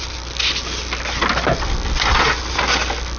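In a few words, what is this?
room tone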